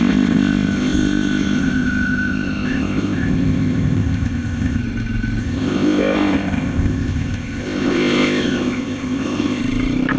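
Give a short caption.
Four-stroke engine of a YX pit bike running under way, its pitch rising and falling with the throttle and gear changes.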